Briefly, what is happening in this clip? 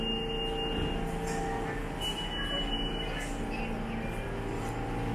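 New York City subway train standing at a station platform: a steady hum of several tones.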